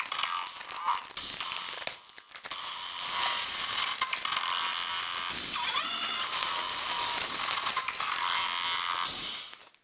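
Cellophane shrink wrap on a plastic DVD case crinkling and crackling as the case is rubbed and turned over in the hand, with a short pause a couple of seconds in.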